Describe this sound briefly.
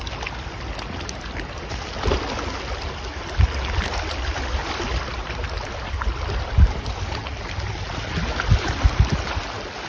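Wind rumbling on a phone microphone.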